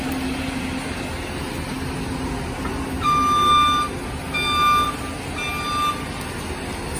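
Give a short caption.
A John Deere compact track loader's diesel engine runs steadily as the machine moves.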